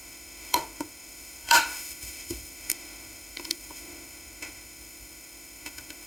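Metal pick clicking against the ring of a vintage Airguide marine speedometer as it is pried loose. There are two sharp clicks with a brief metallic ring about a half and one and a half seconds in, the second louder, then a few faint ticks.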